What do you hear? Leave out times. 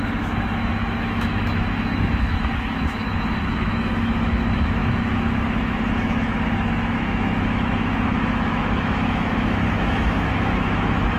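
A steady low engine drone under an even hiss, from a vehicle that is out of sight.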